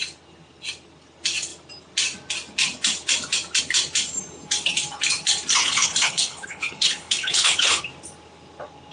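Kitchen clatter at the sink: a run of quick taps, knocks and clinks of utensils and dishes as vegetables are prepared, busiest in the middle and thinning out to a few knocks near the end.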